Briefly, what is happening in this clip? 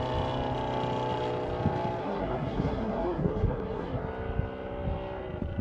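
Saito FG-19 R3 three-cylinder four-stroke radial engine of a radio-controlled Yak 3U model plane flying past at steady throttle.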